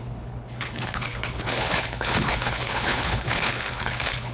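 Small plastic zip bags of diamond-painting drills crinkling as they are handled. The crinkling starts about a second in and gets busier after two seconds.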